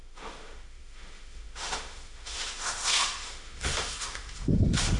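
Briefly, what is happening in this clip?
Footsteps and handling noise as a door is opened by its knob.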